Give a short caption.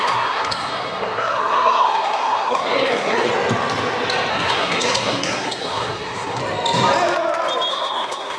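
A handball bouncing on a wooden sports-hall floor among shouting voices, all echoing in the large hall.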